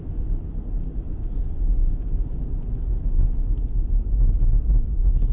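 Infiniti FX35 setting off, heard from inside the cabin: a steady low rumble of its 3.5-litre V6 and the road, growing a little louder about three seconds in.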